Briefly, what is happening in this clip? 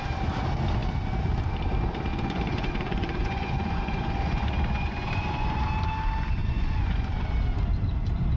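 M1A2 Abrams tank driving, its gas turbine engine whining over a low rumble of engine and tracks.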